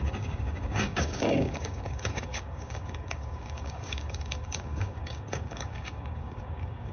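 A vinyl decal on transfer tape being peeled from its backing sheet by hand: a short crackling rip about one and a half seconds in, then scattered small crackles and ticks as the sheet is handled.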